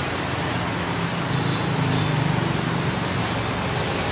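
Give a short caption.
Steady road traffic noise, a continuous low hum of passing vehicles.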